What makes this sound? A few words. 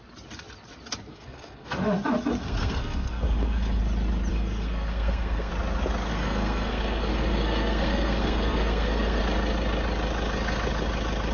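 vehicle engine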